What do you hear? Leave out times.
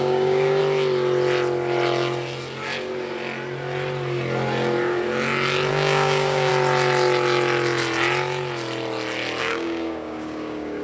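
Jet sprint boat's race engine running hard.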